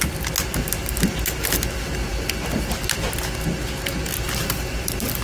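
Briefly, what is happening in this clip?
A shrink-wrapped CD case and its packaging being handled: scattered small clicks and crinkles.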